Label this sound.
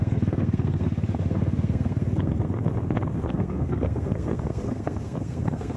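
motorcycle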